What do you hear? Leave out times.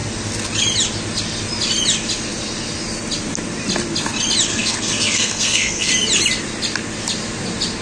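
Birds chirping in short, scattered calls, faint in the background.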